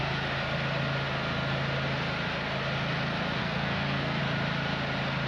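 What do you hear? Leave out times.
Leaf blower engine running steadily at high speed, with a loud rush of air and a steady high whine.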